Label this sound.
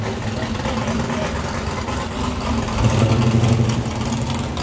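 car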